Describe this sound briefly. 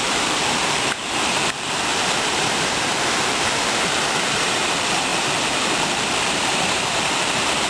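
Waterfall's steady rushing roar of falling water.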